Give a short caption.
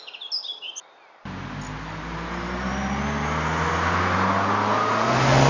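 Mercedes SLK200 Kompressor's supercharged 2.0-litre inline-four through a custom exhaust, driving by: the engine note climbs steadily in pitch and loudness as the car accelerates toward the microphone.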